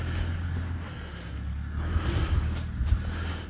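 Low, steady engine drone of a log skidder working, with a few faint ticks and rustles of footsteps through grass and brush.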